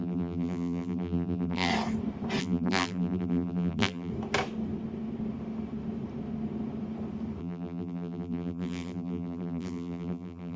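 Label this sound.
knife chopping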